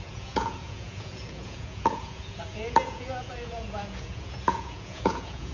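Pickleball rally: sharp pops of the hollow plastic ball struck by paddles, about five in all at uneven intervals, each with a brief ring. Faint voices between the hits.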